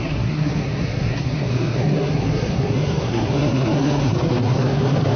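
Steady low hum of an engine running, growing slightly louder towards the end.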